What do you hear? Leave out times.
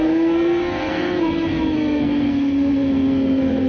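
Racing sportbike engine heard from on board at high revs, with wind rush over the microphone.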